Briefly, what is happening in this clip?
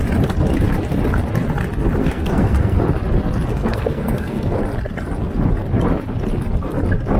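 Several racehorses galloping on grass turf, a continuous irregular drumming of hooves, heard from on top of one of the horses.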